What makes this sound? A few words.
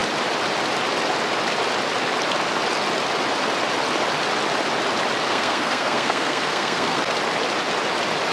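rain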